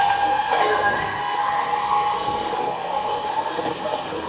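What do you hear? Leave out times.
Seibu 30000 series electric train running, its traction motors giving a steady whine of several held tones over rolling wheel and rail noise.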